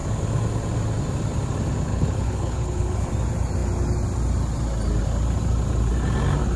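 Vehicle engine running steadily, a low even rumble with no revving or breaks.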